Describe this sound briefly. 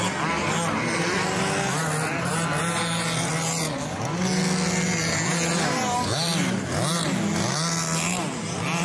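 Several large-scale petrol RC Baja buggies racing, their small two-stroke engines repeatedly revving up and dropping back as they accelerate and brake around the track.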